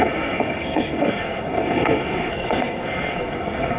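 A sewer camera's push cable being reeled back by hand, with about five irregular soft clicks and knocks over a steady low hiss.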